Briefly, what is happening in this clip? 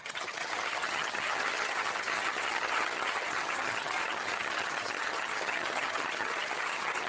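A school concert band's final chord rings and dies away in an echoing gym.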